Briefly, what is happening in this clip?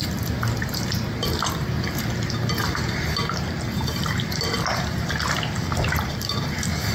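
Wet squelching of a hand mixing walleye fillets in ranch dressing in a bowl: a run of small, irregular squishes and slaps.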